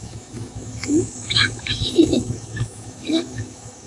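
Baby monkey drinking from a milk bottle, making three short rising grunts about a second apart, with small sucking clicks between them.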